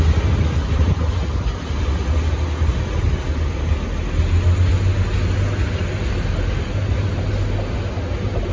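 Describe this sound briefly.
Class 142 Pacer diesel multiple unit pulling away.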